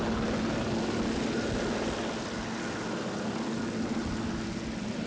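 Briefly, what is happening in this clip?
Marine One, a Sikorsky Sea King helicopter, running as it comes in and taxis: rotor and turbine noise with a steady low hum.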